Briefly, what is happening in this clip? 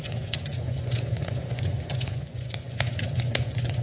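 Wood fire burning in a fireplace: irregular crackles and pops over a steady low rumble of the flames.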